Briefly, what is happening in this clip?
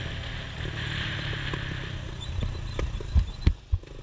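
Quad (ATV) engine running at road speed with wind rushing over the camera's microphone.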